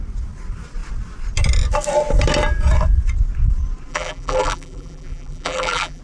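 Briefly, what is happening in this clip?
Metal ladle scraping the inside of a cooking pot and clinking on a metal plate while scooping rice milk: a string of short scrapes and clinks.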